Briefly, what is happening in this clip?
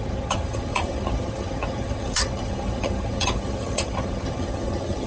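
Small cooking exhaust fan over a camper stove running with a steady hum. Sharp clicks come at irregular moments over it, about eight in all.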